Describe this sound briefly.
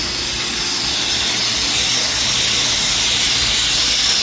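Pressure washer lance spraying water over an electric scooter and wet concrete, rinsing off cleaning foam: a steady hiss of spray that grows a little louder, with a faint steady hum beneath.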